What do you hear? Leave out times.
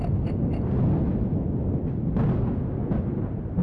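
Thunderstorm: a continuous low rumble of thunder over the hiss of heavy rain.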